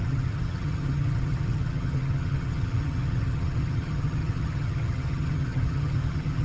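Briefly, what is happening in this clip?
Single-engine light aircraft's piston engine and propeller droning steadily in flight, heard inside the cabin as a low, even hum with a rushing air noise over it.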